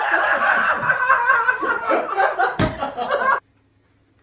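Laughter lasting about three and a half seconds, with a thump about three seconds in, then it cuts off abruptly.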